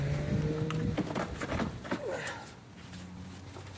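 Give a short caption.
A vehicle engine accelerating as it goes by.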